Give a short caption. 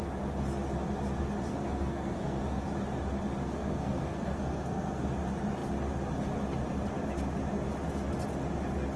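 Saab 340B's twin General Electric CT7 turboprops running at taxi power, heard inside the cabin as a loud, steady low propeller drone with a deep hum.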